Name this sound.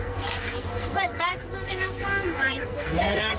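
UTV engine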